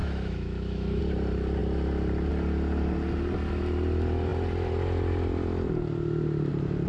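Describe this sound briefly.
Pit bike engine running under way.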